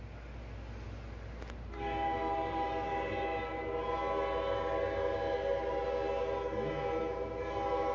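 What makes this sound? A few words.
train horn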